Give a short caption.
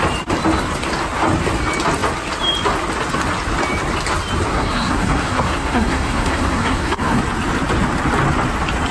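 Steady rain falling on foliage, with many scattered drips.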